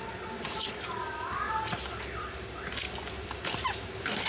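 Snail shells being scrubbed by hand with halved limes in a plastic basin: wet squelching with sharp clicks of the shells knocking together.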